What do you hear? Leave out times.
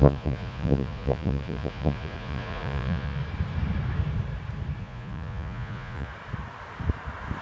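Jet airliner passing low over the airfield: a whine rises in pitch.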